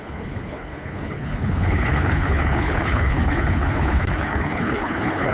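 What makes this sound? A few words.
wind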